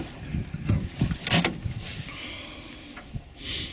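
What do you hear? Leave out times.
Irregular knocks, scrapes and rustles of a freshly landed fish and fishing line being handled on the wooden floorboards of a small metal boat.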